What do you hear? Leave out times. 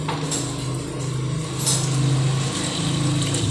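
Water running and splashing steadily, as from an open tap, with a low hum underneath.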